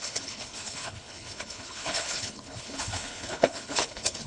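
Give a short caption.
Paper and plastic packing wrap rustling and crinkling as small exercise-machine parts are unwrapped by hand.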